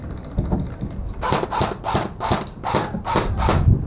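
Airsoft guns firing a quick string of about eight sharp shots, roughly three or four a second, starting about one and a half seconds in.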